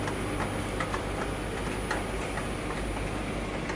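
Wave soldering machine running: a steady mechanical hum and rush with irregular light clicks, about two or three a second, from its finger-clamp conveyor chain, and a thin high whine.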